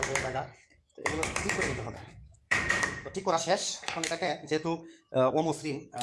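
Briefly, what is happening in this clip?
A man talking, over a few quick, light hammer taps on a ceiling fan rotor's steel shaft to drive its ball bearing off.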